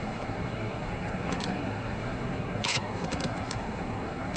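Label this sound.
camera shutter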